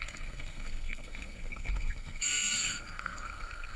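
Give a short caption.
A scuba diver breathing through an open-circuit regulator underwater.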